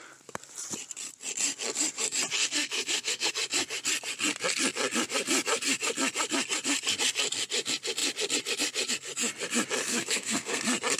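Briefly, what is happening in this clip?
Folding hand saw cutting into a dead, dry cedar log.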